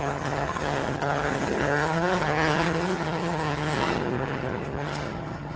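Citroën C4 WRC rally car's turbocharged four-cylinder engine revving up and down as it drives hard through the stage. The sound is loudest about halfway through and fades away over the last couple of seconds.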